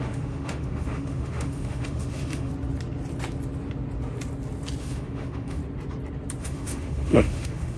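A Rottweiler panting, with one short, louder sound about seven seconds in.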